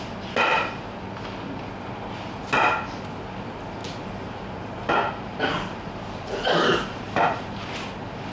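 A stick knocking on a hard floor: about seven sharp knocks, each with a brief ring, at uneven intervals, the first two loudest.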